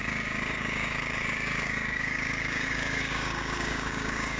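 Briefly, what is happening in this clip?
1976 Hayterette rotary lawnmower's 3.5 hp Briggs & Stratton side-valve engine running steadily while the mower cuts grass.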